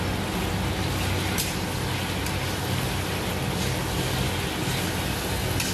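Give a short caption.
Pasta frying in oil in a metal kadai on a gas stove: a steady sizzle, with the metal spatula clinking against the pan a few times as it is stirred, over a steady low hum.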